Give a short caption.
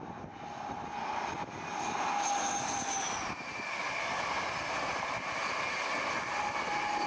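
High Speed Train with Class 43 diesel power cars passing at speed.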